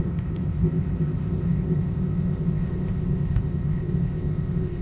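Steady cabin drone inside an Airbus A320-232 airliner: a constant low hum with a steady higher tone over it, and a few faint ticks.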